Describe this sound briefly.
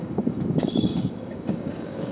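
Road traffic on a busy city street, with people talking close by.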